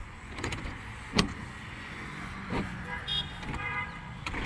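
Metal clicks and knocks from the rear door hardware of an insulated truck container, its lock handles and lock rods being worked, about five in all, the loudest about one and a half seconds in. A short high tone sounds about three seconds in, over a steady low hum.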